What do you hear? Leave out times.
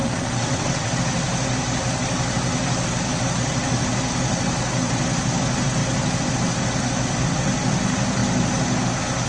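Atlas 10-D metal lathe running steadily, its spindle and chuck spinning a small brass cross feed nut, with a low, even hum.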